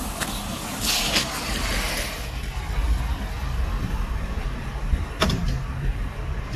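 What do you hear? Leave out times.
Road traffic on a wet street.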